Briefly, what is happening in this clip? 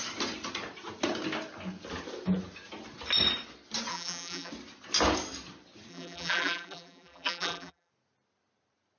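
Bottles and other bathroom objects clattering and clinking as a cat knocks them over, with several separate sharp knocks.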